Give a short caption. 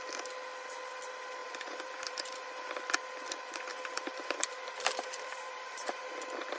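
Dental floss sawing through the double-sided foam adhesive behind a car's plastic tailgate lettering.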